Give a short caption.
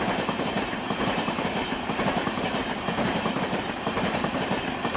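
LHB passenger coaches of an express train passing close at speed: a dense rush of wheel-on-rail noise with rapid clickety-clack over the rail joints.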